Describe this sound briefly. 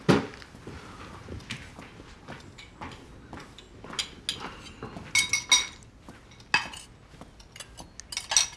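Ceramic dishes and cutlery clinking and clattering as plates and bowls are handled and stacked.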